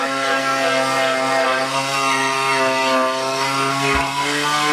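Angle grinder with a paint-stripping disc running under load against a steel car door, a steady motor whine over the scrape of paint being ground off to bare metal, with a single knock about four seconds in.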